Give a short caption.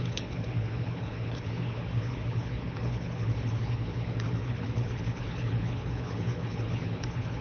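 Coloured pencil scratching across watercolour-painted paper in repeated shading strokes, over a steady low hum.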